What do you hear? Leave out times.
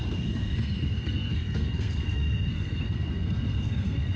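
Double-stack intermodal freight train's container well cars rolling past with a steady low rumble.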